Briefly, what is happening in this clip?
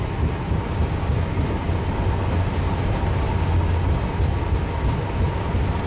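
Boeing 777 rolling down the runway after touchdown, heard from inside the cockpit: a steady low rumble from the airframe and landing gear on the runway, with a faint steady high hum and a few light clicks on top.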